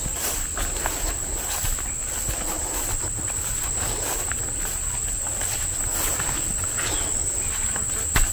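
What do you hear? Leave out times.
Footsteps swishing through grass and brush on a forest trail, over a steady high-pitched insect drone.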